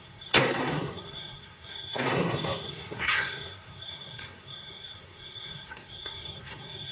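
Wire-mesh metal panels of a composter frame clanging and rattling as they are handled, with a sharp clang about half a second in and a second clatter about two and a half seconds in.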